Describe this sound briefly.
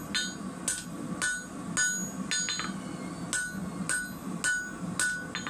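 Hand hammer striking a red-hot square steel bar on an anvil, each blow ringing.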